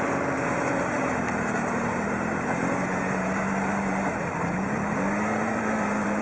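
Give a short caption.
ATV engines labouring through deep mud and water.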